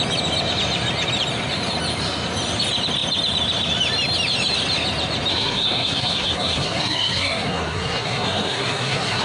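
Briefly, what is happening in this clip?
Large flock of tordos (blackbirds) gathering at an evening roost, a dense, continuous chatter of many overlapping chirps and squeaky calls. Road traffic runs underneath.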